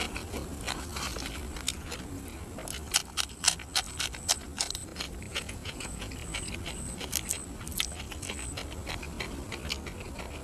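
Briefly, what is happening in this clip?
Close-miked chewing of grilled catfish, a run of crisp clicks and crunches with some louder clusters, as the fish is eaten and torn apart by hand.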